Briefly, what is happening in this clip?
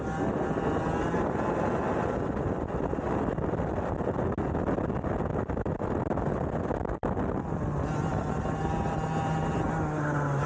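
Two-stroke racing kart engines running hard under race conditions, a continuous loud engine din.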